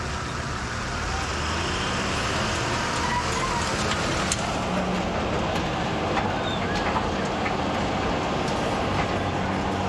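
Fendt 926 Vario tractor's six-cylinder diesel engine running steadily close by.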